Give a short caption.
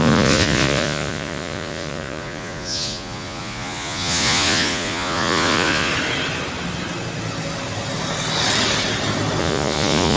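Road traffic passing close by: several vehicles go past one after another, each swelling and fading.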